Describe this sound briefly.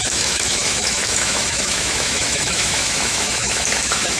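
Samosas deep-frying in hot refined oil in a kadhai: a steady sizzle with scattered small pops from the bubbling oil, slowly growing louder.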